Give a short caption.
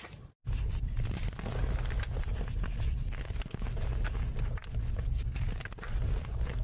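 Hands crushing and crumbling dry molded earth chunks into loose soil: a continuous dense, crackling crunch.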